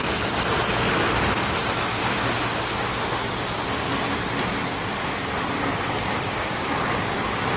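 Heavy rain falling on wet pavement, an even hiss that gradually gets a little quieter.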